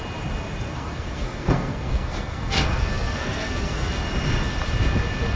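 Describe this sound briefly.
Wind rumbling on the microphone of a moving camera.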